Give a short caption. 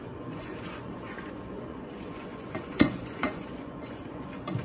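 Noodles in a thick sauce being stirred in a saucepan with a kitchen utensil: a steady soft stirring sound, with a few sharp clicks and knocks of the utensil against the pot.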